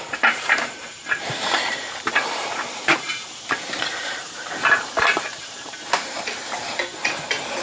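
Scattered clicks, taps and rubbing as hands work a rubber inner tube into a Kubota BX tractor tire on its wheel rim. The sharpest knocks come about half a second in and a little past the middle.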